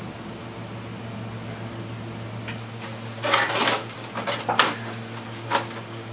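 Hard plastic ATV fenders being handled and shifted on a concrete floor, giving a cluster of knocks and scrapes past the middle and two more single knocks near the end, over a steady low hum.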